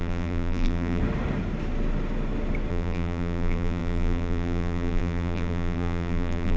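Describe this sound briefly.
Mercedes-Benz Citaro city bus's engine idling at a stop.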